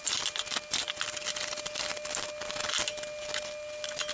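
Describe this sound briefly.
Pallet-wood boards being handled on a wooden workbench: many light clacks and knocks as the pieces are picked up, fitted together and set down.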